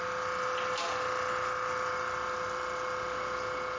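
Large frame-mounted Kränzle electric pressure washer running steadily, its motor and pump making an even hum with a constant tone. A single sharp click comes about a second in.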